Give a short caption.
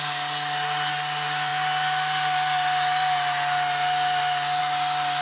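A Foamtec pneumatic (air-powered) scrubbing tool runs steadily as its pad is worked over a metal cover plate. It gives a constant high whine over a continuous hiss of air.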